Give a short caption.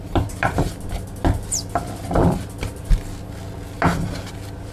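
Ridged plastic rolling pin rolling out balls of bran bread dough on a wooden board: irregular knocks and rubbing as the pin is set down and pushed back and forth over the dough. A faint steady low hum runs underneath.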